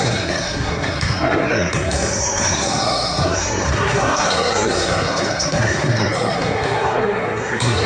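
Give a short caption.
Basketball game on a hardwood gym court: a ball bouncing, with players' voices, echoing in the large hall.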